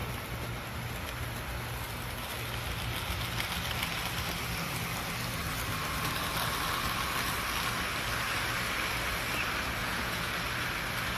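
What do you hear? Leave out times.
HO scale model train running along the track.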